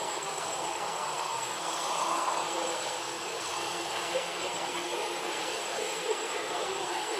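Steady, hiss-like outdoor background noise with a thin, high, unchanging whine over it.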